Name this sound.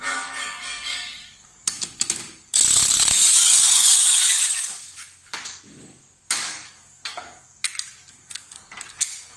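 impact wrench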